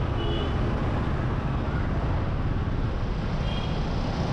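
Motorcycle ride in city traffic: engines and road noise from the ridden bike and the motorbikes close around it, a steady low rumble without a break.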